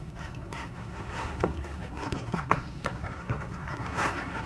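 Hands tearing a slice off a pizza in its cardboard box: faint scraping and rustling of crust against cardboard, with a few soft clicks, over a low steady room hum.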